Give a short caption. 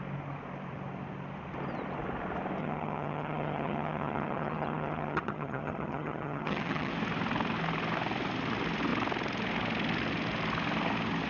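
Military helicopter turbines and rotors running: an AH-64 Apache hovering.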